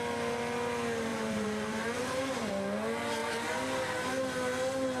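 Drag-racing motorcycle engine held at high, steady revs during a burnout, its pitch dipping briefly about two and a half seconds in and climbing back.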